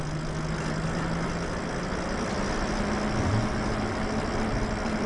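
Lyric Graffiti e-bike riding along: a steady motor hum that rises a little in pitch about halfway through, over wind and road noise.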